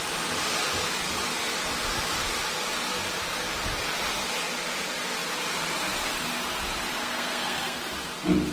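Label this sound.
shower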